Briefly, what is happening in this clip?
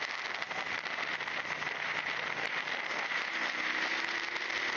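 Riding on a Triumph Speedmaster 1200, heard from an on-board camera: heavy wind and road rush over the microphone, with the bike's 1200 cc parallel-twin engine underneath.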